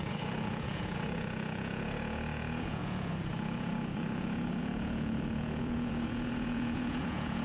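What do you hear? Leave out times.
Onboard sound of a small dirt-track racing car's engine running at low revs while rolling slowly. The pitch holds steady and rises and dips gently a few times.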